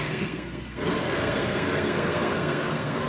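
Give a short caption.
Steady mechanical running of machinery.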